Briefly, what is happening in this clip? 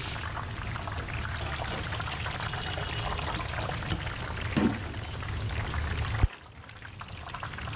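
Tiny gram-flour boondi drops for motichoor laddu sizzling in hot oil in a wide iron kadai, a steady crackling hiss. A few sharp metal clinks from the skimming ladle.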